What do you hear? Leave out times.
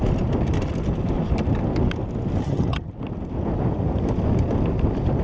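Mountain bike riding down a rough dirt singletrack. The tyres crunch over dirt and stones, the bike rattles, and wind buffets the microphone.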